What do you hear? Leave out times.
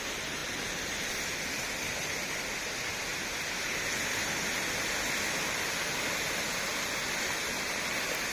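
Small waves breaking and washing over a sandy, rocky shore: a steady rush of surf that swells a little now and then.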